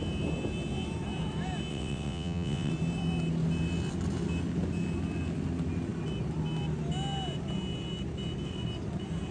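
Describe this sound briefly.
Many motorcycle engines running together close by, with some revving, and voices shouting over them. A high steady tone sounds on and off.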